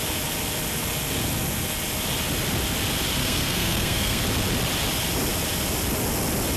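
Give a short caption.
Steady, loud rushing hiss on the onboard audio of a Mini Sky Walker FPV model plane in flight.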